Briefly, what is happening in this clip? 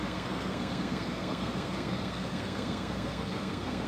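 A PAZ 320414-14 city bus under way, heard from inside: a steady engine drone with road and body rumble.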